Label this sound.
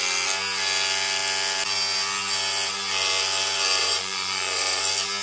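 scroll saw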